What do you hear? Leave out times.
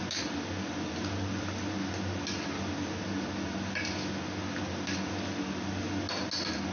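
A metal ladle stirring curry in a pressure cooker, with scattered clinks and scrapes of metal on metal, over a steady low hum.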